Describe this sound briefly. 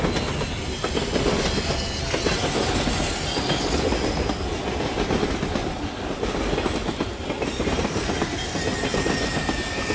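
Battery-powered toy train running on plastic track: a steady motor whir with rapid clicking as its wheels cross the track joints.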